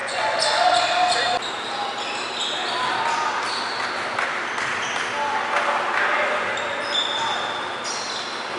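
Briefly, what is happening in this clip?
A basketball being dribbled on a hardwood gym floor during play, with repeated bounces and the voices of players and spectators around it.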